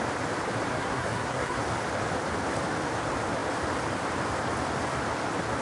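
Shallow mountain stream babbling over rocks in a small cascade: a steady rush of water.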